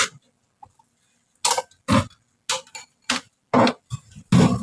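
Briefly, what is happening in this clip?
Two short rustling bursts.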